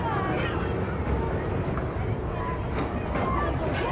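Indistinct voices of people talking in the distance over a steady low rumble, with a few faint clicks.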